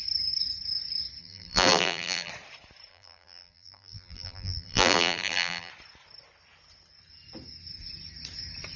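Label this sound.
rifle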